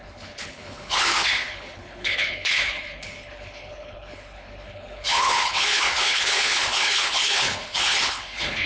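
Cordless drill-driver set to full mode, driving screws through a split AC indoor unit's metal mounting plate into wall plugs. Two short bursts come first, then a longer run of several bursts from about halfway.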